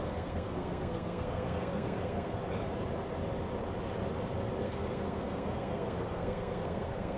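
Steady low machinery hum and rumble with a few constant tones, the drone of a cruise ship's engines and ventilation heard on deck.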